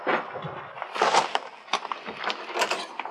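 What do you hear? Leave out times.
Field gear being handled.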